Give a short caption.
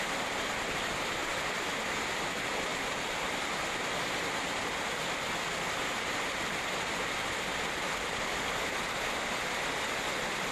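Small woodland waterfall pouring over rocks into a pool: a steady, even rush of falling and splashing water.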